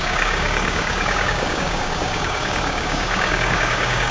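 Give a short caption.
Ford Ranger Raptor pickup's engine running steadily at low revs as the truck crawls over rough forest ground, with one brief knock late on.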